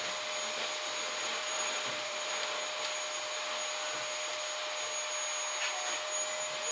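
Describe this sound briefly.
Dell T5500 workstation's cooling fans running steadily under benchmark load: an even rushing noise with a constant mid-pitched tone and a constant high whine over it.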